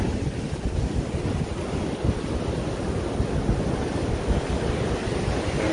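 Ocean surf breaking and washing up a sandy beach, a steady rushing noise, with wind buffeting the microphone as a low, flickering rumble.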